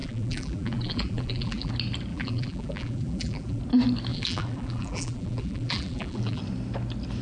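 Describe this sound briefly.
Close-up eating sounds of a person chewing a mouthful of fettuccine Alfredo noodles: soft wet chewing with scattered faint clicks and a few sharp louder clicks.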